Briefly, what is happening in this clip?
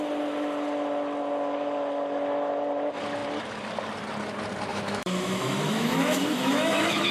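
Barra-powered Ford Cortina drag car's engine revving, its pitch repeatedly climbing and falling.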